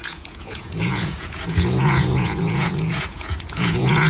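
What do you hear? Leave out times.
A cat growling in repeated low, wavering bouts while licking and chewing at a food cup held in its paws.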